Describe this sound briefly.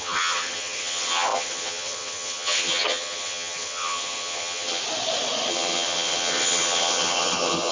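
Outdoor forest ambience.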